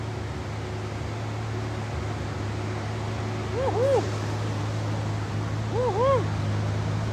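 Steady low mechanical drone in a dyno bay, with no revving or power pull. Two brief up-and-down tones come about three and a half and about five and a half seconds in.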